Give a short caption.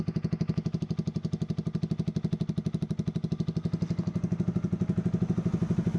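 Yamaha Vixion's single-cylinder four-stroke engine running through an SC Project slip-on exhaust fitted with a dB killer baffle.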